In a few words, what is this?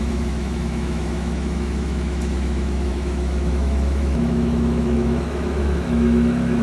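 car engine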